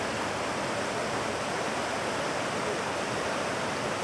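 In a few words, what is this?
flooded creek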